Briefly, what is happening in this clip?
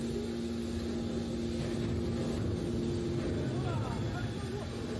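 Hydraulic scrap metal baler running as its hydraulic cylinder swings the top lid down over the press box: a steady two-note hum from the hydraulic power unit over a low rumble.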